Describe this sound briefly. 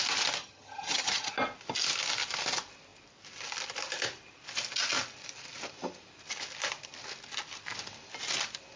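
Thin clear plastic wrap crinkling and rustling in many short bursts as it is folded around a sandwich.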